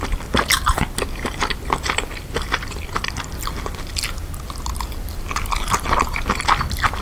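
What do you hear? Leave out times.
Close-miked chewing of king crab meat.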